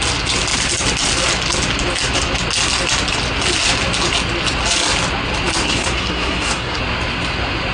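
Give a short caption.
Foil trading-card pack crinkling and being torn open by hand.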